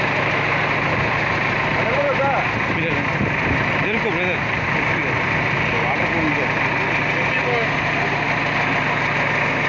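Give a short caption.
Backhoe loader's diesel engine running steadily.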